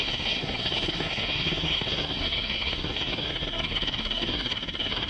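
Sikorsky UH-60 Black Hawk helicopter taxiing with its rotors turning: a steady high turbine whine from its twin T700 turboshaft engines over a fast, even beat of the rotor blades.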